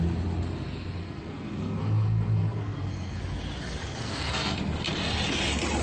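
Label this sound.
car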